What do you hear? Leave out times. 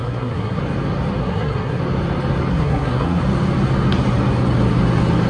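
Steady low hum of showroom room tone, two unchanging low tones under a faint even hiss, growing slightly louder as it goes, with a couple of faint ticks.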